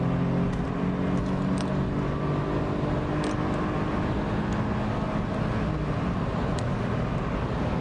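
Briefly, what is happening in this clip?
Smart ForTwo's 84 PS 1.0-litre turbocharged three-cylinder engine heard from inside the cabin under sustained full acceleration at high speed, a steady engine drone.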